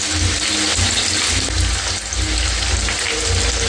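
Battered tempura shrimp deep-frying in a pan of oil, the oil sizzling with a steady stream of small crackles.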